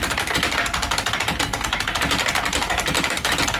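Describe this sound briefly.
Fast, continuous typing on a 1994 IBM Model M keyboard.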